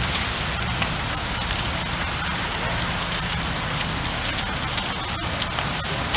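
Falling water pattering steadily on surfaces, with scattered small ticks. The patter turns suddenly louder and hissier near the end.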